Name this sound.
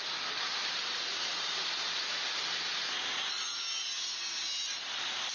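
angle grinder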